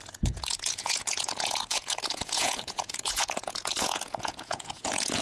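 Foil wrapper of a 2016 Diamond Kings baseball card pack being torn open and crinkled by hand: a dense run of crackling with sharp tearing spikes, starting a moment in.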